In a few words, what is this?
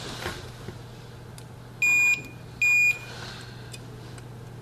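drill press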